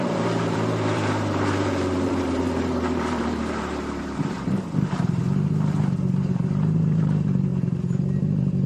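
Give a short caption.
Nissan Skyline GT-R R33's twin-turbo RB26DETT straight-six through an HKS Hi-Power exhaust, heard from outside the moving car.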